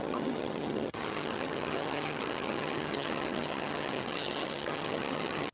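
Steady rushing of a fast-flowing river, which cuts out briefly twice.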